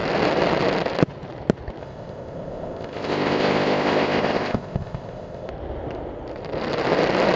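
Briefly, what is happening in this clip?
Aerial fireworks display: sharp bangs of bursting shells at irregular intervals.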